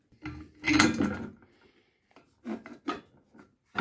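Several short rubbing and scraping handling noises, the loudest about a second in and a few more near the end.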